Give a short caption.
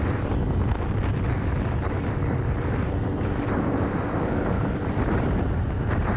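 Yamaha YZ250 two-stroke dirt bike engine running under way over a steady rush of noise.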